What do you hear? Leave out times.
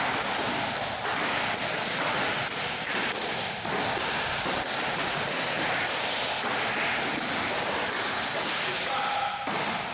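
Kicks and punches landing on kick shields and Thai pads: many overlapping thuds and slaps from several pairs hitting at once.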